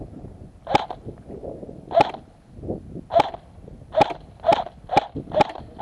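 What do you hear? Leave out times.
Airsoft rifle firing single shots on semi-auto.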